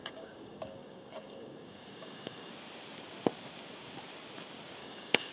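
Diced onion and cumin seeds sizzling in oil in a cast-iron pot over a campfire, a steady hiss. A few light ticks from a wooden spatula stirring come in the first second or so, and two sharp clicks stand out a few seconds in and near the end.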